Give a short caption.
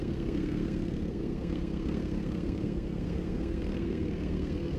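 2008 Honda CRF450R's single-cylinder four-stroke engine running as the dirt bike is ridden along a rough trail, its note rising and falling as the throttle opens and closes, heard from the rider's helmet camera with wind and track noise on the microphone.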